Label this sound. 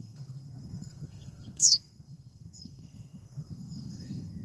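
white-eye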